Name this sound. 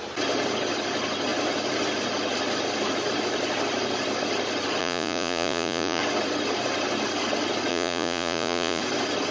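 lathe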